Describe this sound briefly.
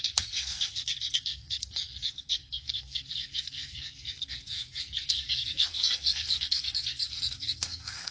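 Dense chorus of frogs and insects calling from a flooded field: a high, fast-pulsing trill that goes on without a break.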